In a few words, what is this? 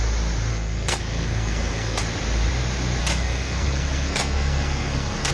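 waterfall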